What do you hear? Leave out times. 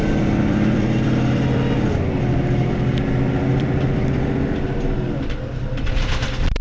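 Mercedes-Benz Citaro city bus engine pulling under load.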